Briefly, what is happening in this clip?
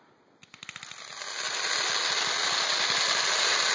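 Fireworks.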